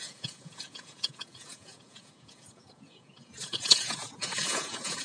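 Rustling and light crackling of the camera being handled and set down among dry bamboo leaf litter: scattered small crackles at first, a short near-quiet pause, then a longer rustle in the last couple of seconds.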